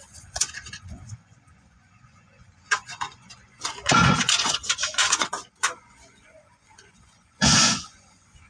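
Hands handling a car stereo's wiring harness under a stripped dashboard: scattered clicks and rustles of wires, connectors and plastic, thickest about three and a half to five and a half seconds in, with one louder rustle near the end. The wires are being worked at a splice to find where the stereo's power supply is lost.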